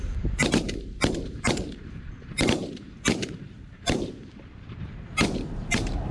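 A volley of about ten shotgun shots in quick succession, some in close pairs, as hunters fire at Canada geese flying in over decoys.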